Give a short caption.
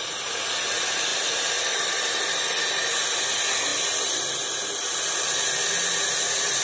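Hair dryer running on its highest setting, blowing air into a balloon fitted over its nozzle.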